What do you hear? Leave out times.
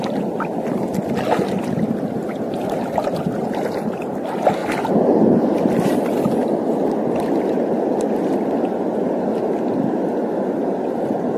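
Shallow sea water washing and lapping around rocks, with wind buffeting the microphone.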